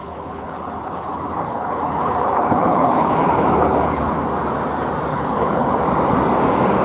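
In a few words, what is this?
vehicle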